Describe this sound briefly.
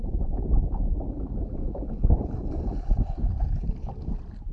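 Wind rumbling on the microphone and small waves lapping at the boat's hull.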